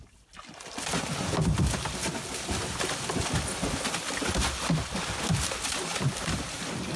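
A large hooked cobia thrashing and splashing at the water's surface beside a small boat, with heavy splashes and sharp knocks from about a second in. Near the end a falling whistle-like tone gives way to steady ringing tones.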